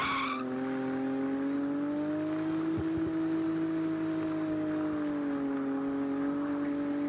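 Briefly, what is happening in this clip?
BMW 325is straight-six engine held at high revs while the rear tyres squeal in one long continuous drift.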